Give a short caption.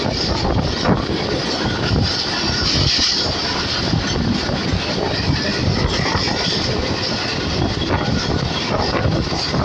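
Passenger train coach running along the track, heard from its open doorway: a steady rumble and rush of steel wheels on the rails.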